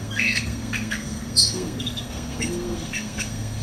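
Caged canaries chirping: many short, high chirps scattered through, with one louder, sharp chirp about one and a half seconds in, over a steady low hum.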